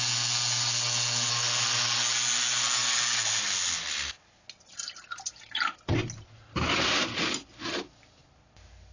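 A small high-speed rotary tool buzzes steadily while drilling a small hole in a clear plastic dome, then winds down and stops. About a second later, distilled water is poured from a plastic jug into a plastic cup in a few splashing pours.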